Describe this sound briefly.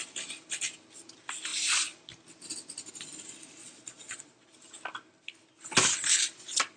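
Utility blade cutting through corrugated cardboard in short, irregular scratchy strokes.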